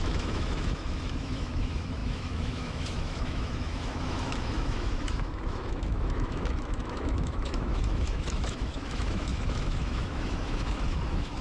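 Wind rushing over the camera microphone of a mountain bike rider descending a dirt trail, a steady low rumble, with the tyres running over dirt and the bike rattling. Quick clicks and rattles come thick between about four and a half and nine and a half seconds in.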